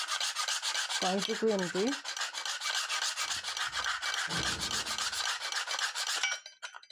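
Steel tailoring-scissors blade rubbed rapidly back and forth against sandpaper wrapped around a ladle handle to sharpen it: a fast, steady rasping scrape of many strokes a second. It stops about six and a half seconds in and gives way to a few lighter scrapes.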